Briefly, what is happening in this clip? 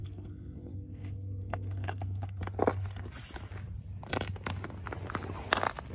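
Irregular crunching and crackling on snow-covered ice beside an ice-fishing hole, over a steady low hum.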